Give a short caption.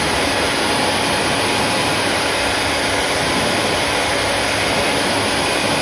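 Panasonic hand-held hair dryer running steadily: a constant rush of air with a faint, even hum in it.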